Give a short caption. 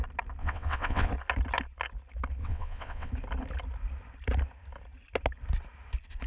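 Water sloshing and splashing against an action camera's waterproof housing held at the sea surface, with a heavy low rumble and many sharp knocks and clicks as the housing moves in and out of the water.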